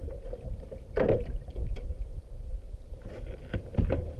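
Handling knocks and bumps aboard a fishing kayak, the loudest about a second in and another near the end, over a low rumble.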